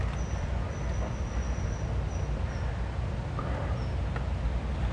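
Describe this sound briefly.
Outdoor ambience: a steady low rumble.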